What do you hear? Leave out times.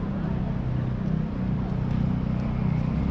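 Busy city street traffic.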